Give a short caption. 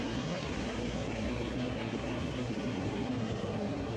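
Boat engine running steadily with the rigid-hull inflatable boat underway at speed, with a constant low drone under water and wind noise.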